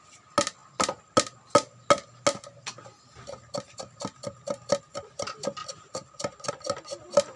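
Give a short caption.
Machete chopping at a green bamboo branch on a wooden stool: a run of sharp knocks. There are a few slower, harder strokes first.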